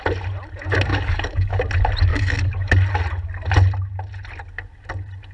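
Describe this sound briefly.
Paddle strokes and water sloshing and splashing against a stand-up paddleboard, heard close up from the board's deck.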